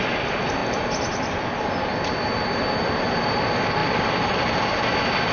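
Distant Class 37 diesel locomotive approaching slowly, its English Electric V12 engine a steady rumble growing gradually louder.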